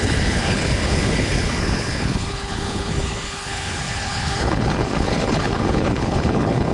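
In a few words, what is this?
CNC router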